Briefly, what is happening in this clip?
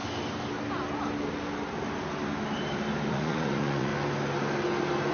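Street traffic.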